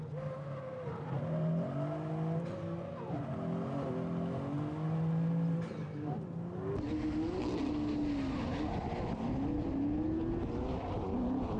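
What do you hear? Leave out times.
Cars drifting on track: engines revving up and down in repeated rises and falls of pitch over tire squeal and the hiss of spinning tires.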